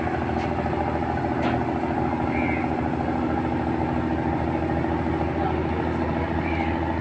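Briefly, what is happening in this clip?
A boat's engine running steadily, with a few faint high chirps over it.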